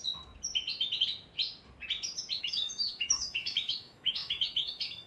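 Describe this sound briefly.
Young hybrid finch, four months old, singing a long run of fast, twittering warbles and chirps, with a couple of short pauses along the way.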